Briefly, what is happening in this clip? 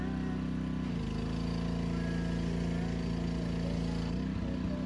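Gas pressure washer's small engine running steadily under load, with the hiss of the high-pressure water spray.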